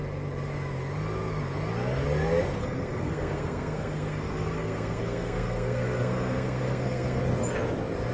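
Motorcycle engine running in slow traffic. Its pitch dips and climbs again between about one and a half and two and a half seconds in, then holds steady.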